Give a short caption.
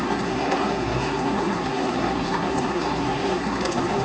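Saltwater aquarium pump humming steadily under a constant trickle and rush of circulating water, with a couple of faint clicks.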